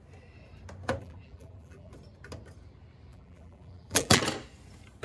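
Light clicks and knocks of memory modules being handled against the metal server chassis, with a louder pair of knocks about four seconds in.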